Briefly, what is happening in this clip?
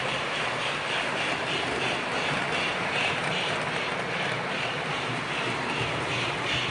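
O scale model train running on the layout's track.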